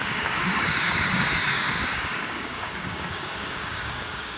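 Model jet turbine (Jet Italia 220N) of a 66% BD5J Microjet running: a loud jet rush that swells to its loudest about a half to one and a half seconds in and then eases off, with a thin high turbine whine above it.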